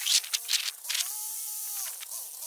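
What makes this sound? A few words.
tractor engine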